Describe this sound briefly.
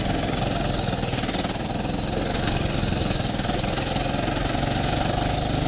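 Go-kart engine running under the driver, its pitch rising and falling as the kart speeds up and slows for corners, over a steady rushing noise.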